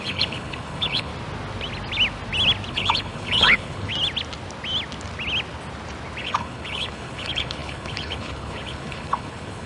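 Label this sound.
ducklings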